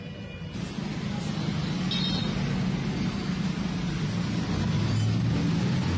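Steady low rumble of background noise that grows louder about half a second in, with two brief high squeaks, one around two seconds in and one near the end.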